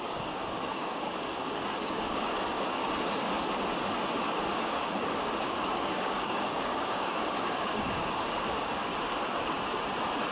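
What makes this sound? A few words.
rain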